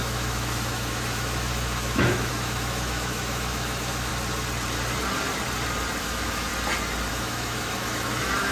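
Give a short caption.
Lincoln Town Car's 4.6-litre V8 idling steadily with its power steering freshly refilled.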